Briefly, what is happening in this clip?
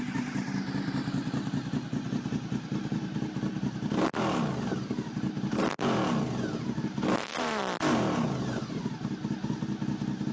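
Honda RC51's V-twin engine idling steadily through SP Engineering carbon dual exhausts.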